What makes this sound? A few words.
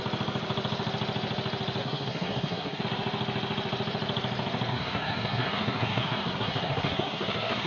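motorcycle engine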